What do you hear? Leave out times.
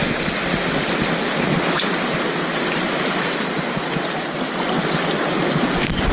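Sea waves washing over a rocky shore.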